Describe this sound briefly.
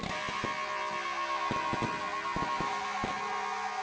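Fire engine sirens sounding loud, steady, pulsing tones, with sharp bangs and crackles of firecrackers and firework fountains going off many times over them.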